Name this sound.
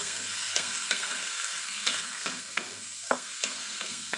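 stir-frying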